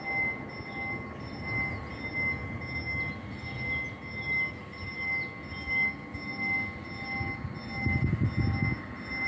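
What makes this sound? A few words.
crossing bell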